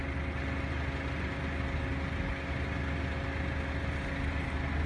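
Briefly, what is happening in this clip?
Skip-bin truck's diesel engine idling steadily.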